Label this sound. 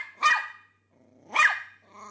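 puppy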